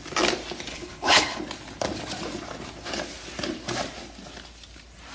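A fabric bag's zipper pulled in a series of short rasping strokes, the loudest a little over a second in, tailing off near the end.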